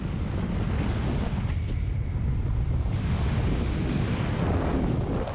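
Strong wind rush buffeting the camera microphone during fast speedflying flight under a speed wing. It eases briefly about a third of the way in and picks up again.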